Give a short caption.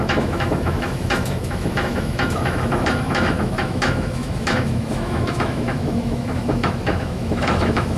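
1975 KONE inclined traction elevator running along its incline: a steady hum whose pitch wavers slightly, with frequent irregular clicks and rattles.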